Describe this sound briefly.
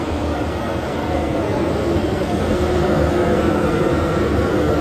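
Fume Dog wall-mounted 1200 CFM HEPA weld fume extractor running: its blower pulls a steady rush of air through the 8-inch arm and hood, with a constant hum.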